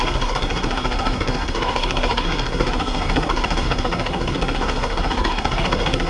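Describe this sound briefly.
Horizontal rail-mounted pneumatic rock drill hammering its bit into quarry stone, a loud, rapid, unbroken clatter with a steady hum running through it.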